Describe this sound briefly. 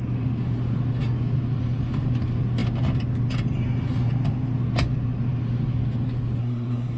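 A steady low hum from an unseen machine, with a few short sharp clicks scattered across it as pliers squeeze and work a spring hose clamp onto the rubber hose at a washing machine's drain pump.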